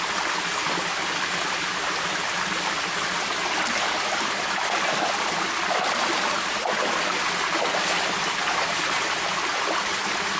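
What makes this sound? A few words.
stream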